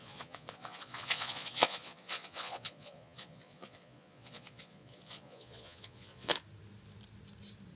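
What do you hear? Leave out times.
Packaging being opened by hand with a craft knife: bursts of tearing and crinkling as tape, plastic and a cardboard mailer are cut and pulled apart.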